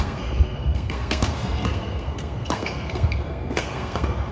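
Badminton doubles rally: sharp racket strikes on the shuttlecock, a few in each second, with short high squeaks of court shoes on the wooden floor, echoing in a large sports hall.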